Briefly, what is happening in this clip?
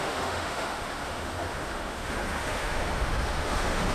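Sea water washing against the sandstone cliffs and rocks below, with wind rumbling on the microphone.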